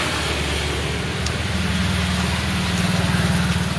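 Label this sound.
vehicle engine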